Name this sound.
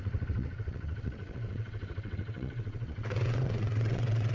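quad bike engine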